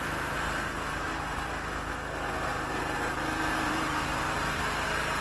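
Riding lawn mower's engine running steadily while it mows, a continuous even hum.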